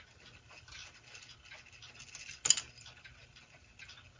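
Hammond Bichronous electric clock (late-1920s model B2) running under power: a faint steady hum with light clicking from the movement, and a sharper click about two and a half seconds in.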